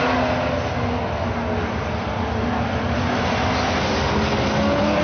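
Several National Super Rods race cars' engines running together on a short oval. The engine note falls over the first couple of seconds, then climbs again near the end as they accelerate.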